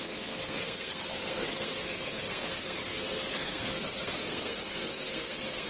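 Zipper slider assembly machine running with its motor on: a steady, loud mechanical noise with a strong hiss and a faint steady tone that stops near the end.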